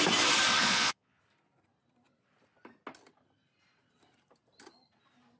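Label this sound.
woodworking tools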